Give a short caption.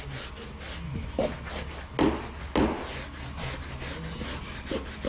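Stiff-bristled hand scrub brush scrubbing a carpeted stair tread in quick back-and-forth strokes, a dry scratchy rubbing.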